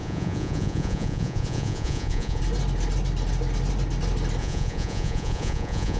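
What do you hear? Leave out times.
Pickup truck engine idling in drive with a jacked-up rear wheel spinning freely, during a check for a dragging brake, which turns out to be fine.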